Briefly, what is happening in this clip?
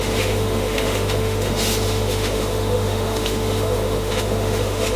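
Skewers and beef strips being handled on a plate.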